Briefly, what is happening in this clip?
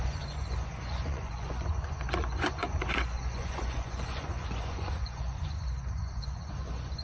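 Wooden chicken coop being opened by hand to check the nest boxes: a few sharp knocks and clunks of wood.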